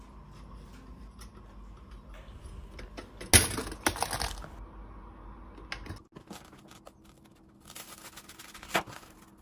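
Kitchen handling sounds from a toaster and a knife. A sharp clack from the pop-up toaster about three and a half seconds in, with rattling as the toasted bread is pulled out. Near the end, a knife saws through a crusty bread roll and taps once on the plastic cutting board.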